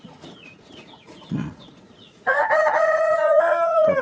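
A rooster crows once: a loud call that starts suddenly past the middle and holds steady for under two seconds before dropping off. Before it, only faint high chirps.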